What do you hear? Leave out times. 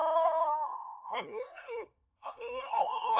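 Small dog howling: a series of about five long howls, some held steady and some wavering in pitch, with short breaks for breath between them.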